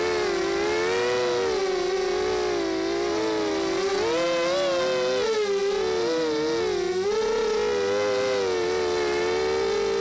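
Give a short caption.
Lumenier 250 racing quadcopter's four brushless motors whining loudly, heard close from the onboard camera, the pitch wavering up and down with the throttle.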